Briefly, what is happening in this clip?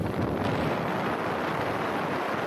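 Wind rushing over the microphone while riding in an open moving vehicle, with the vehicle's running noise underneath.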